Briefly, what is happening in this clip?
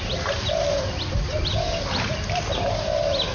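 Water splashing and trickling, with birds chirping now and then.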